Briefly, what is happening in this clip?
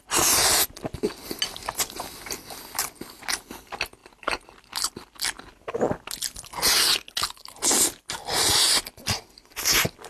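Close-miked eating.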